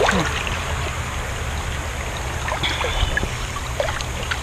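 Creek water trickling and lapping, with small faint splashes as a person wades through it waist-deep.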